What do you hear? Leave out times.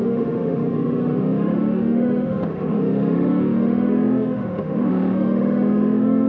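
Suzuki V-Strom 800DE's parallel-twin engine and exhaust, heard from the rider's seat.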